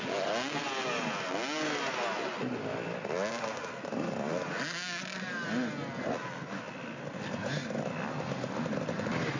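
Enduro dirt bike engines revving up hard and dropping back again and again as the bikes are worked over logs, with several bikes sounding at once.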